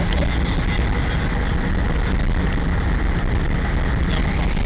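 Airbus A380 on its landing rollout, heard from inside the cabin as a loud, steady rumble that is strongest at the low end.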